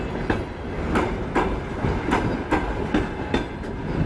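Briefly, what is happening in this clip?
Double-decker passenger coaches rolling past, their wheels clicking over the rail joints in a steady repeating rhythm over a low rumble.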